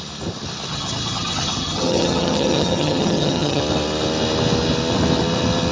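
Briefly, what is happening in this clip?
Motorized bicycle's small engine pulling away.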